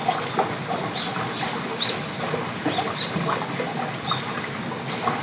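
Cat chewing wet canned food, small wet smacking and clicking sounds that thin out as it lifts its head from the bowl. A few short high chirps sound in the background.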